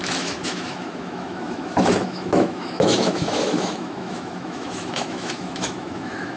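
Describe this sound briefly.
Cookware being unpacked by hand: plastic wrapping and a foam sheet rustling.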